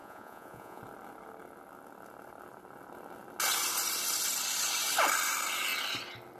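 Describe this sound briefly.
Lightsaber replica's Crystal Focus V9 soundboard playing through its small built-in speaker.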